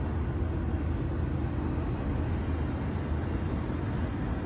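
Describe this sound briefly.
Steady low rumble of road and engine noise inside a car driving on a highway.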